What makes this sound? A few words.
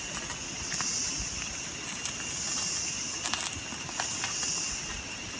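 insects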